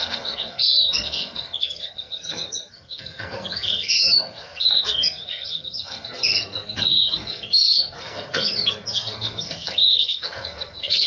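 Canaries chirping and twittering in quick, irregular bursts, with a thin high tone held steadily underneath.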